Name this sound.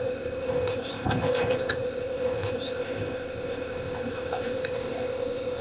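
metal handling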